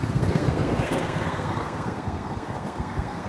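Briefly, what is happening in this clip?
Freight train rumbling steadily across a river railway bridge at a distance, a low continuous rumble.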